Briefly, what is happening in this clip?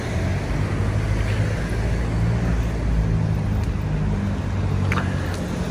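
Low, steady hum of road traffic on a wet town street, a vehicle engine's drone sitting underneath.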